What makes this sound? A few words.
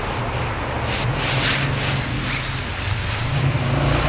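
car door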